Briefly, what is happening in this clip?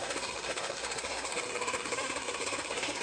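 HappyJapan 15-needle commercial embroidery machine stitching onto a knitted beanie at about 1,000 stitches a minute.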